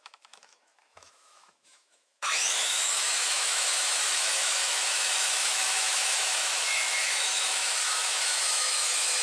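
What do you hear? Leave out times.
A few light clicks and knocks of handling.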